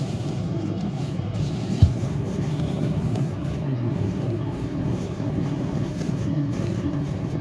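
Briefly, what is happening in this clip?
Dry straw rustling and crackling as it is bunched and pressed into a nest shape, over a steady low hum. A few sharp clicks stand out above the rest.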